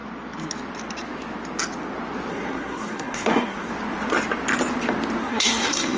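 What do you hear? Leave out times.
Small metal tools and parts clinking and tapping against a steel workbench.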